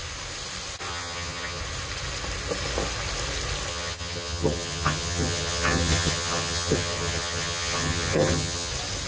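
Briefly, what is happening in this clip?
Chopped onions and carrots sizzling in a metal pot while a wooden spoon stirs and scrapes, with scattered knocks against the pot.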